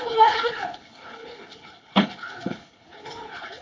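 Two drawn-out, meow-like animal calls, the first about a second long and the second shorter near the end. Between them, two sharp snips of scissors cutting through paper.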